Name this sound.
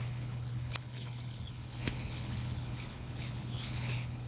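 bird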